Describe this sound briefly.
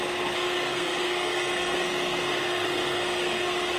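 Electric hand mixer whipping instant coffee, sugar and hot water into foam in a plastic cup.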